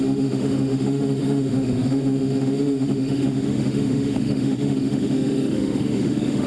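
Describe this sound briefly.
FPV quadcopter's electric motors and propellers buzzing loudly and steadily, picked up by the GoPro mounted on the craft.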